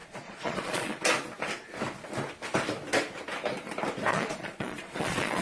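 A large dog food bag crinkling and rustling irregularly as a puppy crawls around inside it and pushes it across a tile floor.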